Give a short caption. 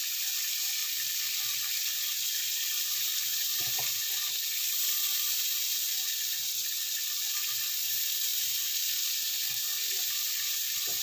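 Beef slices, cucumber and baby corn frying in oil in a nonstick pan: a steady sizzle. A wooden spatula gives a few short scrapes and taps against the pan as the beef is lifted out.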